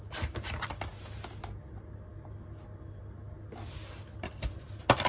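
Handling of a DVD disc and its plastic case: soft rubbing and scraping, then a quick run of sharp plastic clicks near the end as the disc is pressed onto the case's centre hub.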